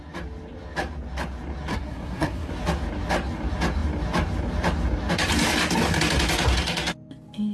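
Inkjet printer printing: a steady mechanical hum with regular clicks at about three a second, turning into a denser hissing whir near the end.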